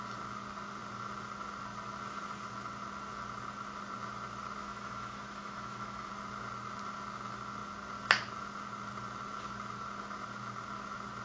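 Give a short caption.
Steady background hum.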